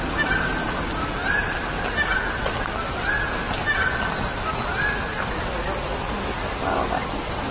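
A bird calling faintly: a run of short, level notes, about two a second, that stops about four and a half seconds in.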